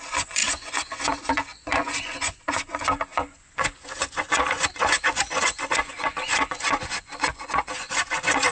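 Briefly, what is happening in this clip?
Bamboo being worked by hand.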